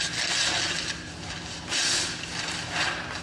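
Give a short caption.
Brown wrapping paper rustling and tearing as a large gift is unwrapped. It comes in several short crackling rushes.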